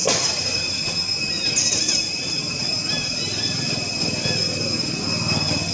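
Outdoor ambience of a steady high insect drone with scattered short, high chirps and low rustling. One sharp click about half a second in.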